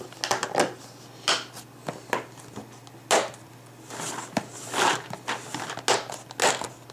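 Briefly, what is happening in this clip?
Clear plastic storage boxes full of dice being lifted, shifted and set down on a wooden table: irregular plastic knocks and short rattles of dice inside the boxes.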